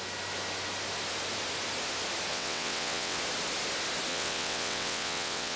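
Shuangliu Falls, a waterfall with about an 80 m drop, pouring into its plunge pool: a loud, steady rush of falling water.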